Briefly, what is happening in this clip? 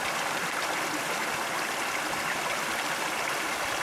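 Shallow stream water running steadily over rocks and leaf litter, an even rushing trickle with no breaks.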